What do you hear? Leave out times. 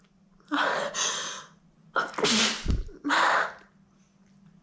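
A woman sneezing: breathy inhales building up.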